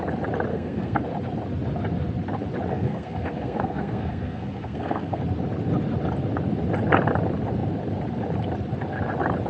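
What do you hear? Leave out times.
Off-road vehicle engine running steadily while driving along a sandy forest track, with wind rushing over the microphone.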